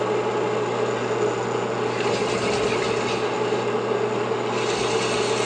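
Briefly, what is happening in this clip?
Sunnen honing machine running while a Yamaha 250 DT-2 MX two-stroke cylinder is stroked back and forth over the spinning mandrel, the honing stones rasping steadily in the bore over a constant motor hum.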